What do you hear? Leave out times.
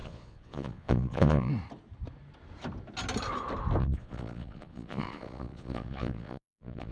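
Knocks, thunks and plastic clatter from handling in a jon boat as a folding plastic fish-measuring board is closed up and gear is moved about.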